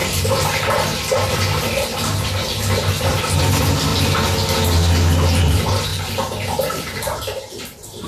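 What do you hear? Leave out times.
Water running and splashing at the base of an electric geyser (hot-water cylinder) during an element change.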